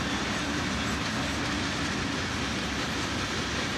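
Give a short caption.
A coal train's freight cars rolling steadily past at a grade crossing, a continuous, even rolling noise of wheels on rail.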